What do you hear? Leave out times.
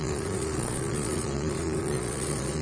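Motorboat running at speed.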